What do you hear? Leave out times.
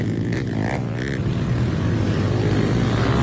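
Several pit bike engines racing past, revving up and down over and over, their pitch rising and falling as the bikes accelerate, shift and go by.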